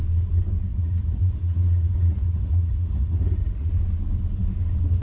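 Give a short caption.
Steady low rumble of a moving vehicle, heard from inside, with a few faint clicks.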